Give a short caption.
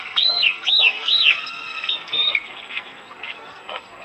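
Marsh birds and ducks calling.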